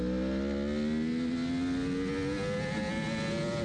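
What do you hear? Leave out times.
Yamaha YZF-R1 superbike's inline-four engine heard from onboard. It pulls away from a standstill in first gear, with the revs climbing and dropping sharply at each quick upshift.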